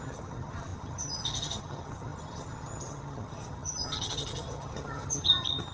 The Poplars Roseworth Avenue The Grove
A family play hide and seek
of a sort
the three children dressed in ski suits
Birdsong comes and goes
but I see few birds
The low winter sun is lighting up the grass
a carpet of frost-droplet sparkles